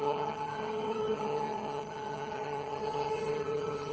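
Electric motor and propeller of a quarter-scale radio-controlled Quicksilver-style ultralight in flight, a steady high-pitched whine, with its battery running low.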